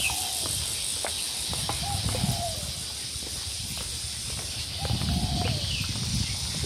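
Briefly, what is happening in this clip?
A steady, high-pitched insect chorus that slowly fades. A bird calls over it again and again in short arched notes, and there are footsteps on a paved path.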